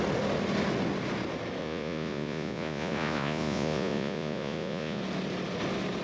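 A motor vehicle engine running with a steady drone.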